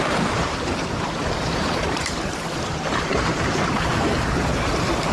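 Sea waves washing and splashing against the boulders of a rock seawall in a steady rushing wash, with one sharp click about halfway through.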